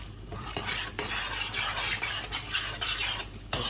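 Chopped onion, peppers and garlic being stirred in a stainless steel saucepan, in uneven scraping strokes with short pauses between them.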